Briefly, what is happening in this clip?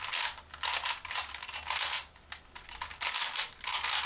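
Type C DIY 3x3 speedcube being turned fast in a speedsolve: rapid bursts of clacking layer turns, with short pauses between bursts.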